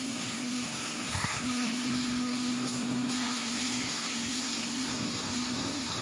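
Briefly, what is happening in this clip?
Egg tray making machinery running: a steady motor hum with a constant tone and an airy, suction-like hiss.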